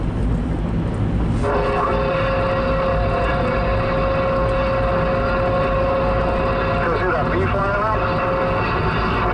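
Road and tyre noise inside a moving car. From about one and a half seconds in until just before the end, a steady pitched tone with overtones sounds over it, wavering briefly about seven and a half seconds in.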